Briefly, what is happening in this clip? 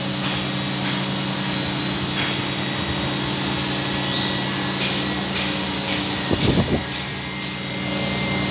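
CNC vertical machining centre running with a steady hum of several constant tones and a high whine.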